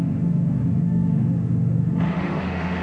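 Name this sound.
airplane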